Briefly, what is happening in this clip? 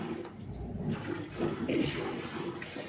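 Milk squirting in quick rhythmic jets into a steel bucket as a Murrah buffalo is milked by hand.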